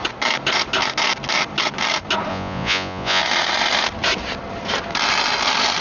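Electric arc welding on steel plate. The arc crackles and sputters in short bursts at first, then settles into a steadier crackling hiss from about three seconds in, with a few brief breaks.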